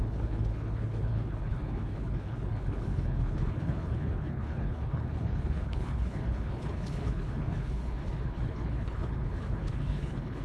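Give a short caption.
A car's engine and tyre noise on a wet road, heard from inside the cabin.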